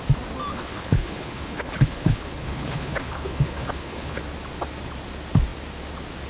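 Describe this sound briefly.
Chickens clucking softly.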